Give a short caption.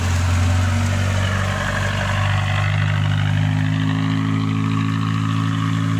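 Vehicle engine working along a slippery muddy track.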